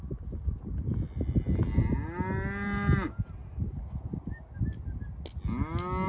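Hereford cow mooing twice, two long calls of about two seconds each that rise in pitch at the start and then hold steady, over a low crackling rumble.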